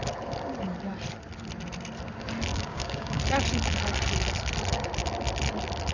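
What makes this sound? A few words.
scooter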